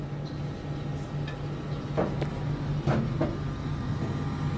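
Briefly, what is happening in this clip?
Panasonic split air conditioner's outdoor unit running with a steady low hum, its compressor working on R22 refrigerant. A few sharp knocks and clicks of handling come over it.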